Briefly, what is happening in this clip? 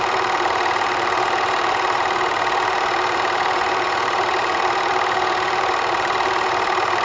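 Film projector running.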